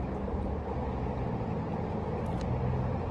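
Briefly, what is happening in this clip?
Steady rushing outdoor noise.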